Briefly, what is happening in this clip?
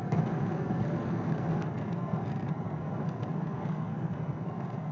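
Steady cabin noise of a Boeing 777-200ER in flight: a low, even drone of rushing airflow and its GE90 engines, heard from a window seat.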